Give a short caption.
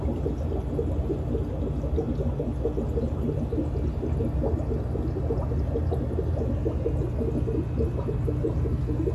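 Steady trickling and bubbling of aquarium water.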